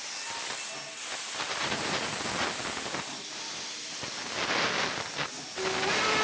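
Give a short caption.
Steam locomotive venting steam with a hiss.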